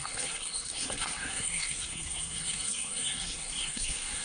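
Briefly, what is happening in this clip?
Rural outdoor background with scattered bird and farmyard animal calls, and splashing and sloshing as feet and hands move through shallow muddy water.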